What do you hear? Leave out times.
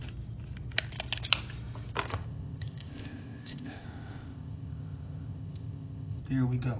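A stiff plastic blister pack and its card backing being cut with scissors and pulled apart by hand, with crinkling, crackling and tearing of the plastic.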